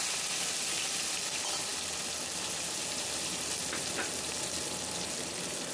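Boiled peas hitting hot ghee and cumin in a steel pot: a loud sizzle bursts up as they go in, then eases to a steady frying hiss. There are a few light knocks.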